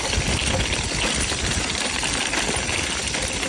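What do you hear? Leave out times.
Stroller wheels and walking footsteps crunching steadily over a loose gravel road.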